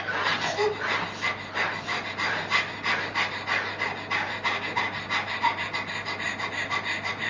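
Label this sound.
panting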